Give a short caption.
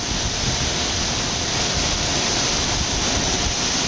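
Large whirlpools over a navigation lock's filling intakes, water churning and being sucked down as the lock chamber fills: a loud, steady rushing rumble.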